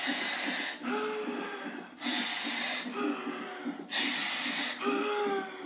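A woman breathing deeply and rhythmically through a gas-and-air (nitrous oxide) demand-valve mouthpiece during labour contractions. A hiss alternates with a held humming tone, each lasting about a second, for about three breath cycles.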